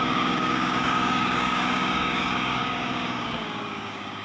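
Al-Ghazi tractor's diesel engine running steadily under load in a tug-of-war pull against a pickup truck. The sound fades away over the last second or so.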